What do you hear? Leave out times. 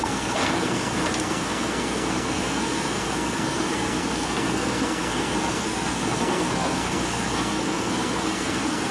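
JCB backhoe loader's diesel engine running steadily while the backhoe works a rock pile, with a few light knocks scattered through.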